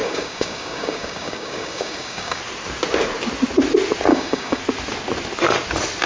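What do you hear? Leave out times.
Flat mop sliding over a hardwood floor with a puppy riding on its pad.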